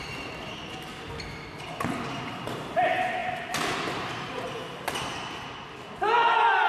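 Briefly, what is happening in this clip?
Badminton doubles play on an indoor court: sharp racket hits on the shuttlecock and short shoe squeaks on the court floor, echoing in a large hall.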